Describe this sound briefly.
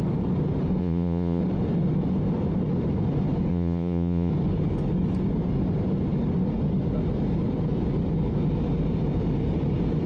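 Steady cabin noise of an Airbus A320 in descent, heard inside the cabin: an even, low rush of jet engines and airflow at a constant level.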